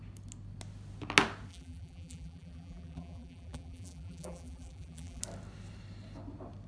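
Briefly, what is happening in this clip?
Heat-shrink tubing being cut and peeled off a small ESC circuit board by hand: faint crinkles and small clicks of plastic and wire handling.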